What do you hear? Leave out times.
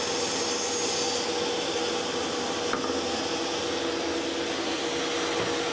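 Table saw running and ripping a thin strip off the rounded edge of a wooden frame piece to leave a square edge, a steady hum under the rasp of the blade in the wood.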